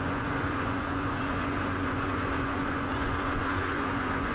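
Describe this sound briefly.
Jet ski engine running at a steady, unchanging pitch under a constant rushing noise.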